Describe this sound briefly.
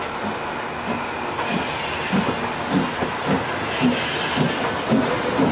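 Steam locomotive No 85 Merlin, a three-cylinder compound 4-4-0, moving slowly at close range.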